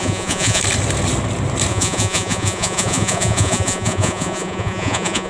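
A small plastic seasoning sachet being shaken over a pot to tip out the last of the powder, rustling in quick even pulses of about four a second.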